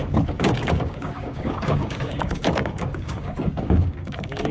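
Deck and hull sounds on a small fishing boat: water slapping the hull and scattered knocks, with one loud thump about four seconds in.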